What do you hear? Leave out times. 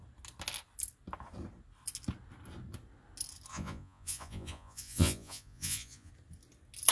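Loose plastic Lego bricks clicking and clattering as they are picked through and sorted by hand on a cutting mat, in many small irregular clicks.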